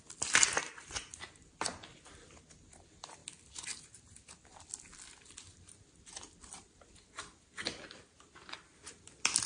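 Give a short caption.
Slime and soft clay handled by hand: irregular sticky crackles, snaps and squelches as it is pressed, dropped into the tray and peeled out of its containers, louder in a few clusters.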